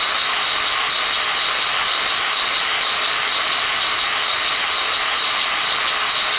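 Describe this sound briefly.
Vacuum-driven Lego model vibrating-lever steam engine with opposed, double-acting pistons, running: a steady loud rush of air through its valves and ports, with no knocking now that its broken piston has been fixed.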